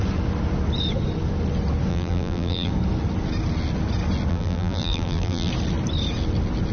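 Four short, high bird calls a second or two apart over a steady low rumble of wind and sea.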